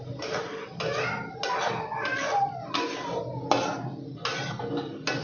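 A metal spatula scrapes and knocks against an aluminium kadai as it stirs a wet curry: about a dozen short, uneven scrapes.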